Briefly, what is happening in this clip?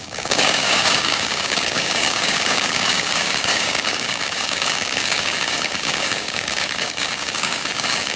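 Toon Town 500 g fountain firework by Smoking Alien spraying sparks with a loud, steady rushing hiss.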